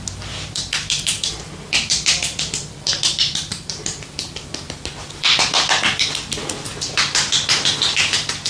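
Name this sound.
face massage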